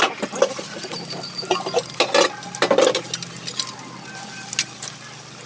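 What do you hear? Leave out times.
Battered raw-banana bajji frying in oil in a steel kadai.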